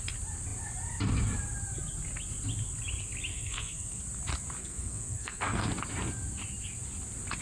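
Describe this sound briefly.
Steady high-pitched insect drone, with occasional crunching footsteps on gravel and faint bird calls, likely chickens.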